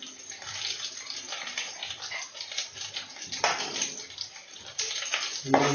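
Sliced onions frying in a clay pot, a steady sizzling hiss with light knocks of a wooden spatula as they are stirred; the sizzle gets louder about four and a half seconds in.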